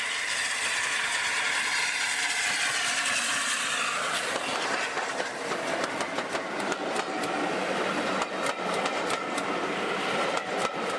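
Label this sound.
steam train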